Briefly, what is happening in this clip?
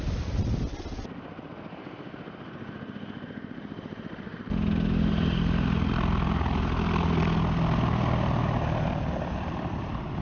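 Military attack helicopters' rotors and turbine engines running, heard across several abrupt cuts: first a Ka-52's coaxial rotors turning on the ground.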